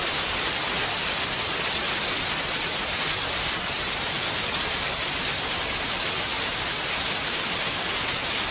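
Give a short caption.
Steady rain falling, an even hiss with no changes, strongest in the high range.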